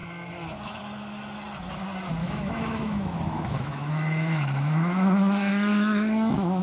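Škoda Fabia R5 rally car's turbocharged four-cylinder engine coming into a hairpin: its pitch dips about three and a half to four and a half seconds in as it brakes and downshifts, then climbs, loudest as it accelerates away, with a quick upshift near the end.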